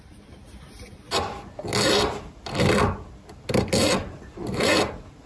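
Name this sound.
file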